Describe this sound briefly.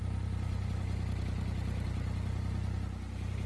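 Compact farm tractor's engine running at a steady speed, heard from the operator's seat.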